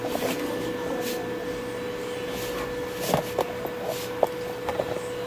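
A steady, faint, high-pitched tone, with a handful of light clicks and taps from a hand handling wires on a CRT TV circuit board, most of them about halfway through.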